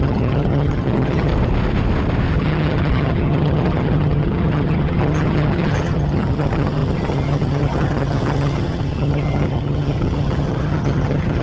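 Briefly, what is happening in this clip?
Steady, loud wind buffeting on the microphone of a camera riding along on a moving motorcycle, with road and vehicle noise beneath it.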